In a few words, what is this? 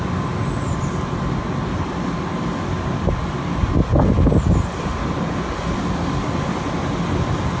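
wind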